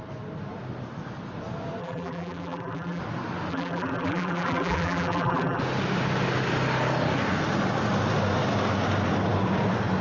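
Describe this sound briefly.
Road traffic passing along a street.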